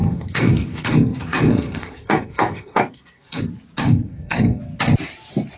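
Hand hammer striking timber, a steady run of blows about two a second, typical of nailing wooden formwork boards; the blows stop a little past five seconds in.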